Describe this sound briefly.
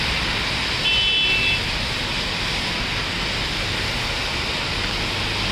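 Steady rain falling, with short car-horn toots from the street below.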